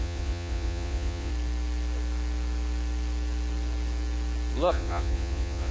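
Steady electrical mains hum in the recording chain, a low constant drone with fainter steady tones above it. A brief vocal sound from the preacher cuts in about four and a half seconds in.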